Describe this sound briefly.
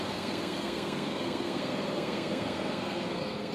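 Construction machinery running steadily, with heavy diesel engine noise and mechanical rattling of the kind made by excavators and breakers. The noise breaks off and changes abruptly a few times.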